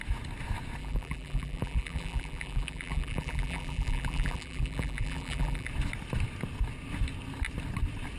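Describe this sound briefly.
Mountain bike rolling along a sandy singletrack trail: a continuous low rumble with frequent sharp clicks and knocks as the bike rattles over bumps.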